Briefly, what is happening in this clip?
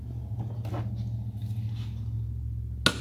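Small hammer tapping a deep socket to drive a new valve stem seal down onto the valve guide of an LS cylinder head.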